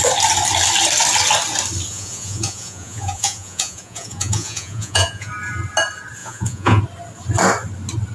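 A liquid being poured and scraped with a spoon from a steel pot into a glass bowl for about two seconds. Then a wire whisk clinks irregularly against the glass bowl as the mixture is whisked, with the loudest clink near the end.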